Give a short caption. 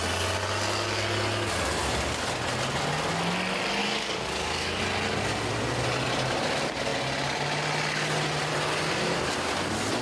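Big school-bus engines revving up and falling back again and again, over a loud, steady din.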